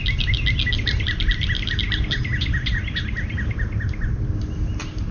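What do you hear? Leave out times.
Birds calling outdoors in long, rapid, even trills.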